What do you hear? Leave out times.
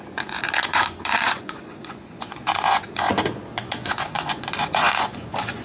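Hard plastic clicking, tapping and scraping as a Megatron figure's feet are handled and pressed against its plastic Decepticon display base. Irregular short scrapes.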